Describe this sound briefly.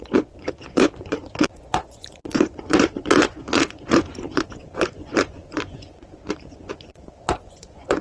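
Close-miked crunching and chewing of a brittle white chalk-like block.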